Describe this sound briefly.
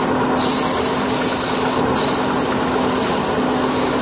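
Wooden workpiece spinning on a motor-driven wood lathe while being hand-sanded: a continuous rubbing hiss of abrasive on wood over the lathe's steady hum.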